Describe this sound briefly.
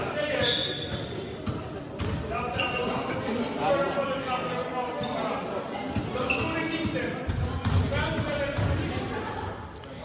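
A basketball bouncing now and then on a wooden sports-hall floor, with the voices of players and spectators echoing in the hall.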